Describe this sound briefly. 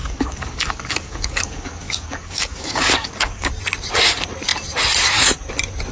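A person chewing and crunching a mouthful of rice with sausage, cabbage and peppers. It comes as irregular crackly clicks, with a few longer crunchy stretches.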